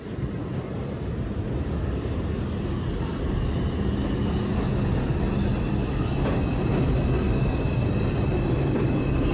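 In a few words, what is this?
subway train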